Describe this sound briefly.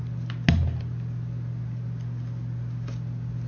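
Crafting handling sounds on a table.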